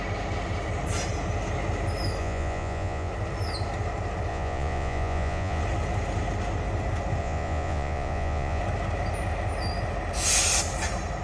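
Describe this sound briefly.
Taiwan Railways R100-class diesel-electric locomotive running steadily as it moves the train slowly, a low engine drone.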